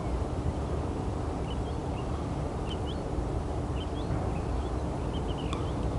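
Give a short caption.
Small birds chirping in short, scattered calls over a steady low outdoor rumble with a faint constant hum.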